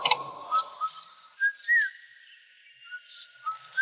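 A scooter's spring-loaded kickstand clicks down with a brief rattle at the start. A string of short whistled notes follows, a few of them sliding quickly up or down in pitch.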